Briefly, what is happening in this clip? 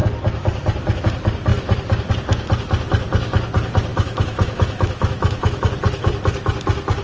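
Old tractor engine idling close by.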